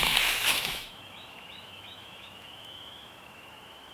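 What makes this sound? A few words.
flintlock rifle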